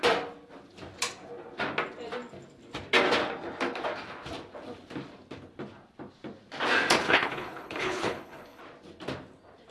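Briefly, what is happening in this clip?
Foosball table in play: sharp knocks and clacks of the ball striking the hard player figures and table walls, with clusters of rapid rattling as the rods are spun and slammed, and quieter gaps while the ball is held. A goal is scored during these exchanges.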